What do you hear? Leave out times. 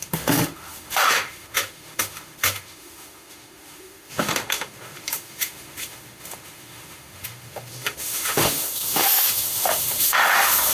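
Sharp clicks and clatters of kitchen shears, a plastic tub and utensils against a stainless steel sink.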